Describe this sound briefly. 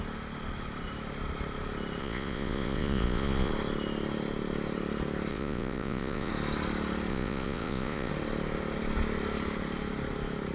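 Motorcycle engine running steadily on the move, its note shifting a little with the throttle, over a low rumble of wind buffeting the microphone.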